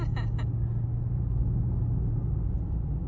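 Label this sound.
car engine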